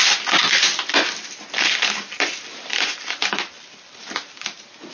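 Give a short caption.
Clear packing tape being picked at and peeled off a cardboard box: irregular crackling and ripping.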